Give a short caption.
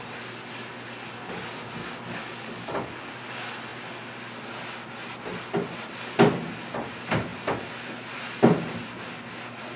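Gloved hands scrubbing a mat against a stainless steel sink, with a few sharp knocks.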